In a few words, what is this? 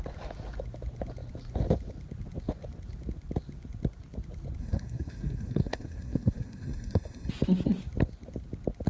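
paper bag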